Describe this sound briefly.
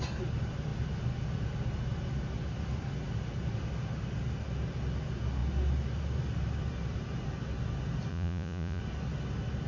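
NI Railways Class 3000 diesel multiple unit running along the line, heard from inside the carriage as a steady low rumble of engine and wheels on rail.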